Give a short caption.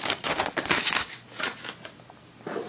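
Paper and plastic packing material crinkling and rustling as it is handled: a few short irregular bursts.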